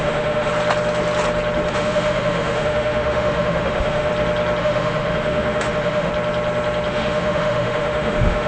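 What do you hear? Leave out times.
A steady electrical hum made of several fixed tones, one mid-pitched tone standing out, unchanging throughout, with a few faint clicks from handling the packaging.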